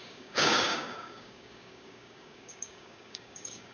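A person's breath or sigh, about half a second long, a little after the start, followed by a few faint short clicks in the second half.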